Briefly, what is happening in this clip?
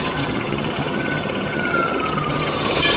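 A hand squelching and kneading a wet mashed fish kebab mixture in a bowl.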